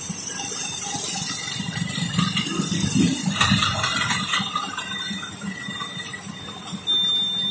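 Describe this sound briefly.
Road traffic heard from inside an auto-rickshaw in a jam.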